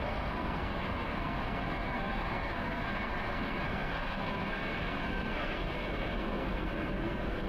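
Norfolk Southern freight train passing at about 55 mph: a steady, unbroken noise of wheels running on rail, with faint steady tones over it.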